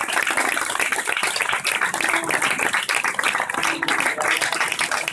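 Theatre audience applauding, a dense, steady clapping from many hands.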